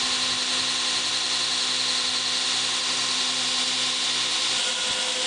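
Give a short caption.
Belt grinder running with a pattern-welded steel knife blank pressed against its abrasive belt, a steady grinding as the forge scale is rough-ground off the blade.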